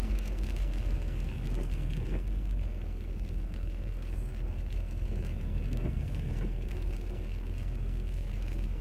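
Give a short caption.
Car driving on a wet road, heard from inside the cabin: a steady low engine and road rumble with a hiss of tyres on the wet surface.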